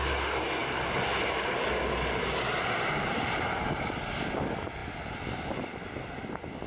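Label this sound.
airplane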